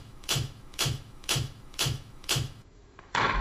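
Six sharp, evenly spaced percussive strikes, about two a second, each with a low thud under it. Near the end comes a click and a louder, noisier burst.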